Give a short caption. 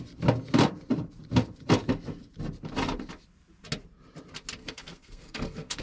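Hands handling small hard parts and their packaging.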